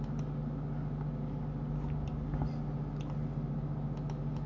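A few short, sharp computer mouse-button clicks, scattered irregularly and bunched near the end, over a steady low hum.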